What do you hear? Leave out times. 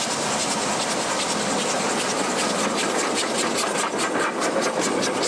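The G42, a 1926 Garratt steam locomotive, running past close by: a steady hiss of steam over the noise of the moving train.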